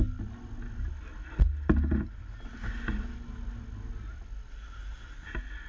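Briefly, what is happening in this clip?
Twin Suzuki outboard motors running as the boat moves over choppy sea, a steady low rumble with water and wind noise, broken by several sharp thumps as the hull hits waves.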